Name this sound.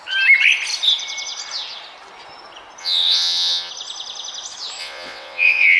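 songbird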